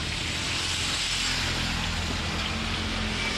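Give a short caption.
Hot oil sizzling and bubbling steadily in a large wok as pieces of champedak deep-fry.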